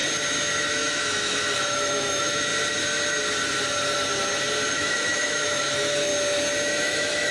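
Dyson DC07 1400-watt cyclonic bagless upright vacuum cleaner running steadily: a steady whine at several pitches over the rush of air.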